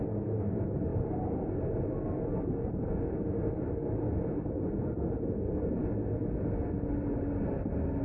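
Tokyu 9020-series commuter electric train running between stations, heard from inside the car: a loud, steady rumble of wheels on the track, with a faint hum and a short low tone coming in near the end.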